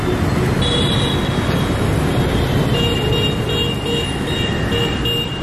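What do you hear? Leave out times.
City street traffic: a steady run of motorbikes and cars passing.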